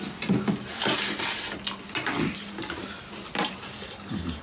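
Spoons and forks clinking and scraping against ceramic plates as several people eat, with a handful of sharp, fairly faint clinks at irregular intervals.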